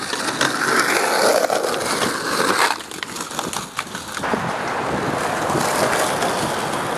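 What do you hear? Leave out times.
Skateboard wheels rolling over rough concrete, broken by several sharp clacks of the board popping and landing during tricks.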